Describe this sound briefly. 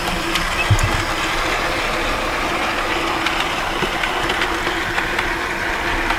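OO gauge model of the steam locomotive Blue Peter running with its coaches on the layout track: a steady hum with a rolling rumble and scattered light clicks from the wheels on the rails.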